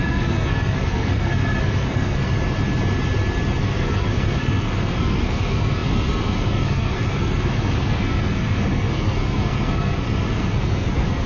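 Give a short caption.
Helicopter in steady cruise heard from inside the cabin: an unbroken deep drone of rotor and engine with a thin, constant high whine over it.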